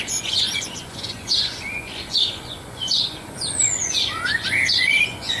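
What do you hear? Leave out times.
Small garden songbirds chirping and twittering in a rapid run of short, high calls.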